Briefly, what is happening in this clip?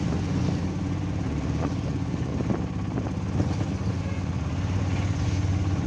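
Auto-rickshaw's small engine running steadily.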